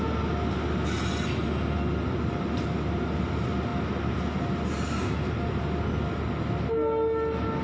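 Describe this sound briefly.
Long freight train of covered wagons rolling steadily past with a continuous rail rumble. A locomotive air horn gives two short blasts.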